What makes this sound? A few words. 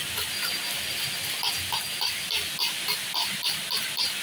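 clicking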